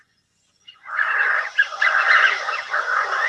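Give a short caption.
Two short harsh calls from a female American wigeon flying overhead.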